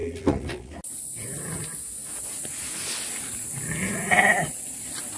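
A Garut sheep bleating once, loudly, about four seconds in. A steady high-pitched hiss runs behind it from about a second in.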